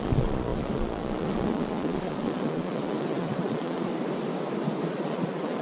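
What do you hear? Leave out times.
Steady rush of a fast, shallow river current running over gravel and stones.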